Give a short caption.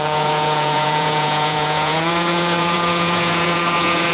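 RC airboat's NTM PropDrive 50-60 brushless outrunner motor spinning an APC 7x8 air propeller, a steady high whine.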